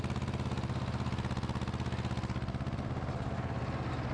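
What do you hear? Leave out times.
Ursus C-330 tractor's two-cylinder diesel running loud and steady at high revs under load, pulling an elevator digger through a row of beetroot.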